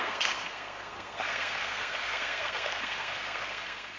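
A single shotgun blast, the loudest sound, followed about half a second later by a second, weaker crack. Then a steady hiss for a few seconds, fading out near the end.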